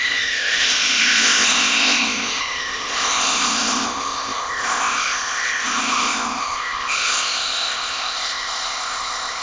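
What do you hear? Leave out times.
Electric motors of a Huina remote-control excavator whining as it moves.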